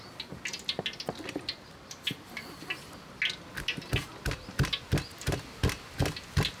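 Cleaver slicing pickled cucumbers on a thick wooden chopping board: knocks of the blade on the wood, light and scattered at first, then even chops about three a second from about four seconds in.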